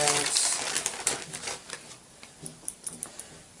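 Small clicks and rustles of cosmetics and packaging being handled in a cardboard box. They are busiest in the first couple of seconds, then fall to a few faint ticks, after a brief hummed voice sound at the start.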